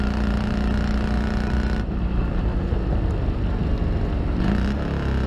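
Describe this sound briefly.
Morgan Super Aero three-wheeler's V-twin engine running hard under race load, recorded on board.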